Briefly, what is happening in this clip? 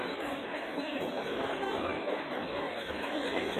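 Freight train of boxcars, hopper cars and tank cars rolling past close by: the steady, loud noise of steel wheels running on the rails.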